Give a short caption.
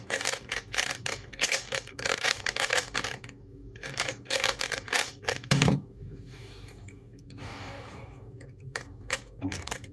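ShengShou 3x3 speed cube being turned rapidly through a speedsolve.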